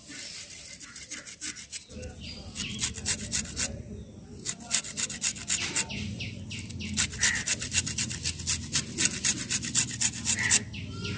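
Gondhoraj lemon rind being grated on a handheld metal grater: quick, repeated rasping strokes of the peel across the teeth, with a few brief pauses.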